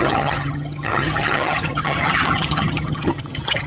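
Shallow muddy water splashing and sloshing in irregular bursts, stirred by a person wading and groping in it with bare hands.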